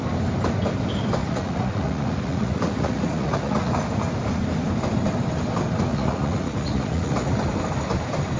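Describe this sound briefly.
Meter-gauge passenger train passing at a level crossing.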